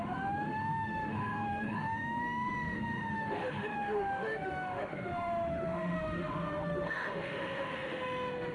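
Fire truck siren: its wail climbs quickly near the start, then falls slowly and steadily in pitch. A second tone switches on and off about twice a second, over a steady low hum.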